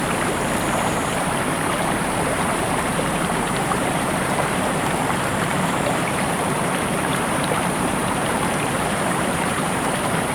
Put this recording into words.
Streams of sound, Very hot weather, Zoom H2n MS+XY